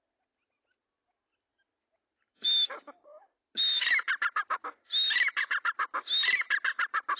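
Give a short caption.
Grey francolin (teetar) calling.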